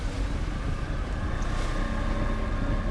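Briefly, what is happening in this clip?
Wind buffeting the microphone on a boat out on open water, a dense low rumble throughout.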